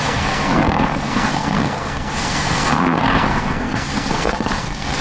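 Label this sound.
sponge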